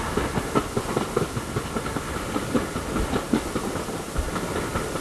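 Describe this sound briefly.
Passenger train running along the track, heard from beside a coach: a steady rumble of wheels on rails with irregular clicks and knocks.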